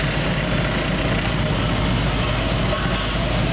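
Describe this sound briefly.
Steady, unbroken din of sawmill machinery running, with a Wood-Mizer LT50 band sawmill in operation.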